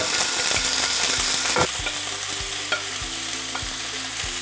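Raw chicken pieces sizzling as they are laid into hot avocado oil in a cast iron pan: a steady frying hiss, broken by a few sharp clicks of the spatula.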